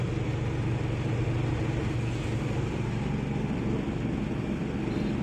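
Steady engine and road noise inside the cab of a vehicle driving along a highway. Right at the end there is a short horn blast.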